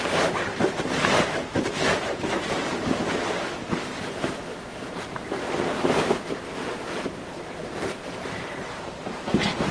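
Cloth rustling and swishing in irregular soft brushes as a two-layer sewn fabric bag is pulled and pushed right side out through a small opening in its seam.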